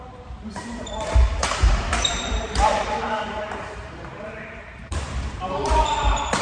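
Badminton play on a wooden sports-hall floor: sharp racket strikes on the shuttlecock, squeaking shoes and heavy footfalls, in two busy spells about a second and four and a half seconds in. Voices carry in the hall.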